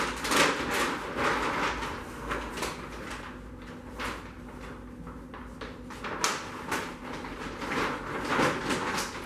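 Irregular rustling, scraping and knocking of sheet material being handled, over a steady low machine hum. The handling noise stops abruptly near the end.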